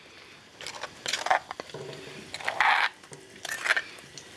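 A metal spoon scraping red chile sauce out of a stone molcajete into a clay pot of browned pork, in about five short strokes.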